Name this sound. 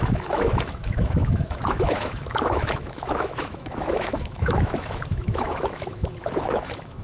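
kayak paddle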